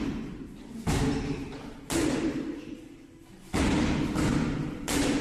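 Boxing gloves striking hand-held pads in pad work: a series of sharp smacks, each with a short echo. Two come about a second apart, then a quicker run of three near the end.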